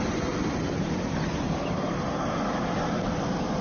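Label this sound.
traffic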